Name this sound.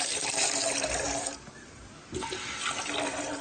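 milking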